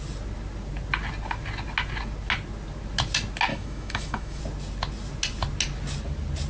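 A series of about a dozen light, sharp clicks, irregularly spaced and clustered between about a second and five and a half seconds in.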